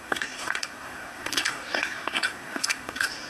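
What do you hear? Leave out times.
Wooden pestle pounding a wet mash of herbs and chilli in a stone mortar.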